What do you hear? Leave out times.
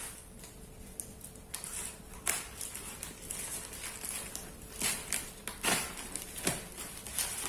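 Packing tape being picked at and peeled off a plastic-wrapped parcel.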